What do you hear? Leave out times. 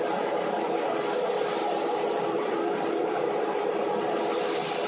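Electric centrifugal blower running steadily with a constant hum, blowing shredded polystyrene foam beads through a flexible hose. A high hiss swells and fades several times over the drone.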